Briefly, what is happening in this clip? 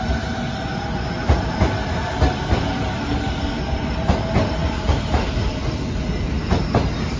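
JR electric commuter train pulling out of the station.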